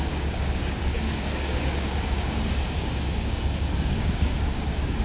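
Steady roar of wind buffeting the microphone over the wash of sea surf, with no breaks or distinct events.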